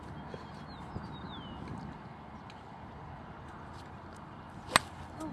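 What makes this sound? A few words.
golf club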